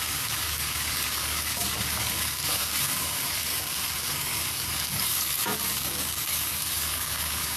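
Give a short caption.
Sliced chicken and red onion sizzling in a stainless steel pot while a wooden spoon stirs them, scraping and tapping against the pot.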